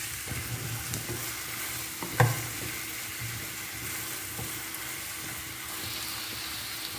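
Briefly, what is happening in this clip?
Onions frying in oil and ghee in a pan.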